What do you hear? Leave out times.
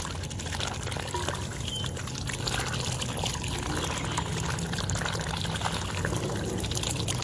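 A flock of domestic ducks dabbling for peas in a metal bowl of water: a steady, continuous wet slurping and splashing of bills sifting through the water.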